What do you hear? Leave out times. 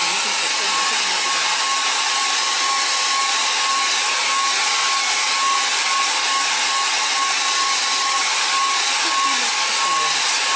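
Handheld hair dryer blowing steadily, with a steady whine over its rush of air, as it dries a wet watercolour painting.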